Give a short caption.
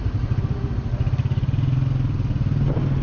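A motor vehicle engine running steadily at idle close by, with a rapid low pulse.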